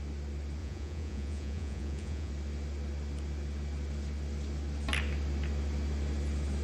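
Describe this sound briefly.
Steady low hum of a quiet snooker arena, broken by the sharp clicks of snooker balls being struck.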